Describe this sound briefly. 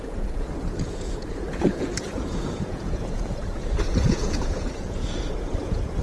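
Wind noise on the microphone over moving creek water, with a few short splashes from a hooked trout thrashing at the surface.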